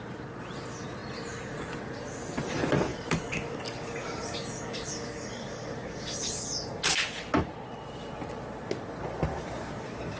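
Starlings chirping, broken by two sharp clicks about two and a half seconds in and, about six and a half seconds in, the loud crack of an FX Royale PCP air rifle shot, followed half a second later by a second sharp knock.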